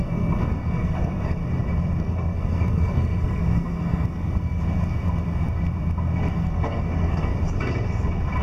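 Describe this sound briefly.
Cabin noise of an electric passenger train running along the line: a steady low rumble from the wheels on the rails and the running gear, with a few faint steady tones above it.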